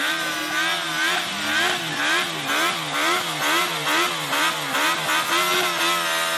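Stunt motorcycle engine revving up and down about twice a second while the rider holds a smoking rear-tyre burnout. The revving cuts off abruptly near the end.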